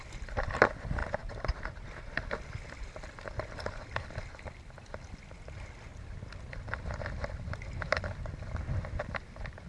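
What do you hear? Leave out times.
Fast river water splashing and gurgling right at an action camera held just above the surface, with a low rumble and many irregular sharp clicks and knocks against the housing.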